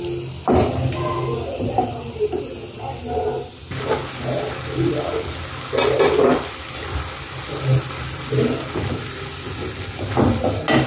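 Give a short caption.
Grated beetroot sizzling and simmering in a pan with a little water, being softened, while a wooden spatula stirs it and knocks against the pan a few times.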